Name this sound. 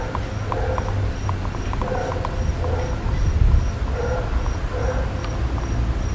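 cricket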